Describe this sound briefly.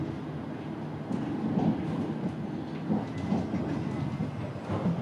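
Tram running along its track, heard from inside the car: a steady low rumble with irregular knocks and clatter from the wheels on the rails.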